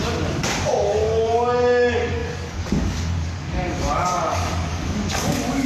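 A long drawn-out "ohh" shout about half a second in, falling in pitch and then held, and a shorter call about three and a half seconds in: the calls of Muay Thai sparring. Sharp thuds of strikes landing come just before the first call and near the end.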